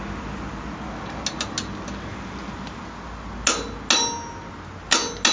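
Metal-on-metal tool work at the steel crash bar's mounting bolt on a Harley-Davidson Softail Fat Bob: a few faint ticks, then four sharp metallic clicks in two pairs, each with a brief ring.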